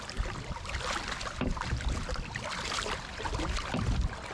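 Kayak afloat on a river: steady water noise with two sharp knocks against the hull, about two seconds apart.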